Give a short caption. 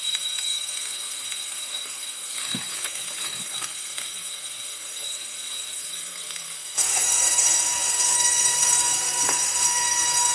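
Hexapod robot's leg servos whining as they move a pen across paper. The sound is a cluster of steady high-pitched tones with faint ticks.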